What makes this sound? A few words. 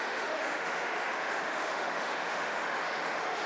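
applause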